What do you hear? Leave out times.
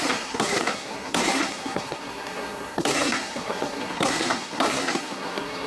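A 100-shot, 1-inch consumer fireworks cake firing shot after shot.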